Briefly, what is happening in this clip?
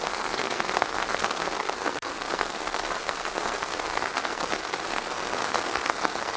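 Steady rain falling, an even hiss of many drops that holds the same level throughout.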